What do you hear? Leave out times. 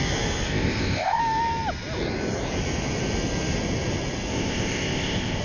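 Zip-wire ride: wind rushing hard over the microphone while the trolley runs along the steel cable, with a faint whine that rises slowly in pitch as it gathers speed.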